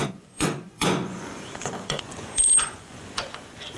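Hammer striking a steel concrete anchor bolt, driving it snugly down through the lift's base plate into a drilled hole in the slab. About four sharp metal strikes come in the first second, then a few lighter metallic clinks.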